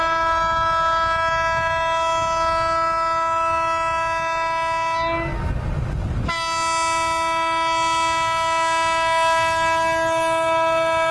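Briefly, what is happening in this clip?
South African 35 Class diesel locomotive (GE U15C) with a freight train.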